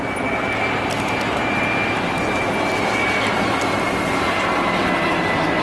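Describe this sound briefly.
Twin-engine jet airliner on landing approach, passing low overhead.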